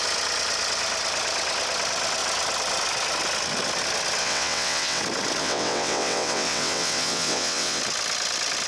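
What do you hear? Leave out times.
Ford 2600 tractor engine running steadily with a knocking beat while pulling a two-furrow plough through the ground.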